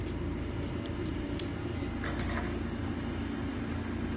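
A few light clicks and taps of hands handling the opened laptop in the first couple of seconds, over a steady low hum of room noise.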